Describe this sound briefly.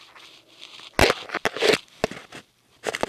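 Close rustling and crackling of a blanket and carpet as a pet rat and a hand move about against the phone.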